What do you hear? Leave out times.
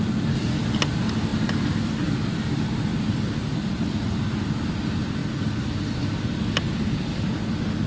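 New Holland CR8.90 combine harvester running steadily while cutting wheat, a low even drone.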